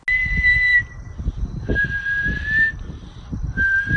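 A person whistling three long, steady notes, the first a little higher, the last rising slightly and running on. Low rumbling sounds underneath.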